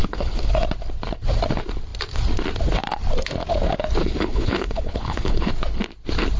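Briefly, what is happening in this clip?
A chunk of dry loess clay being bitten and chewed, dense irregular crunching with a few brief pauses.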